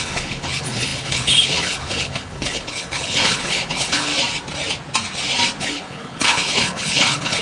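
Long-handled metal spatula scraping and stirring a crumbly gram-flour-and-ghee mixture around a large metal kadai: repeated scraping strokes with clinks of metal on metal. The besan is being roasted in ghee for mohanthal.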